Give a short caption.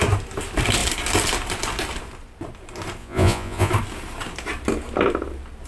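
Scissors snipping and cutting through a cardboard box and its packing tape, with crinkling and rustling of the packaging.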